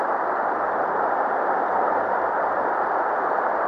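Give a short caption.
Shallow river water running steadily over stones in a riffle, with a few faint small clicks.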